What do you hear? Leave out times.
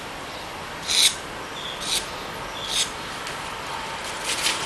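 Palette knife scraping and dabbing thick acrylic paint onto a canvas: about a dozen brief scrapes at irregular intervals.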